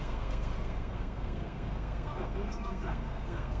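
Diesel truck engine running at low revs with a steady low hum, while a semi-trailer truck is manoeuvred slowly through a tight turn.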